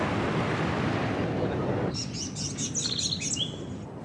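Steady rushing of sea surf on the beach, cut off about two seconds in, followed by a bird's quick, high chirps and a short whistled note, the loudest sounds.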